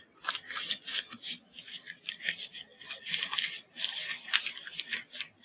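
Crinkling and rustling of a Foley catheter's wrapper as gloved hands pull the catheter out of it, in quick irregular crackles that stop shortly before the end.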